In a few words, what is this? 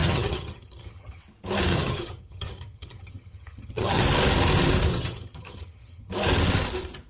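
sewing machine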